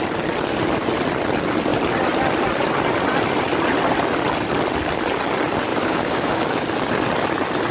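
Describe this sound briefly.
Heavy rain falling on an umbrella held just above the microphone.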